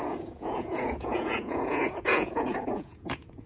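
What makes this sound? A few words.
puppy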